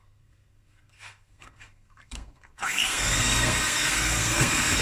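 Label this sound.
hand mixer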